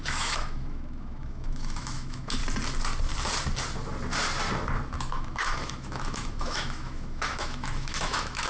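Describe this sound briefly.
Upper Deck hockey card packs being torn open by hand, their wrappers crinkling, with irregular rustles of cards and wrapper throughout.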